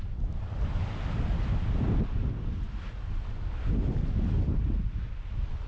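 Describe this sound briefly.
Strong wind buffeting the microphone with a heavy low rumble, over the wash of small waves breaking and foaming on a pebble beach.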